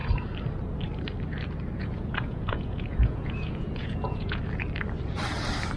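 A cat chewing and biting raw chicken meat close to the microphone: irregular little clicks of its jaws and teeth. There are a couple of soft low thumps, and a brief hiss a little past halfway.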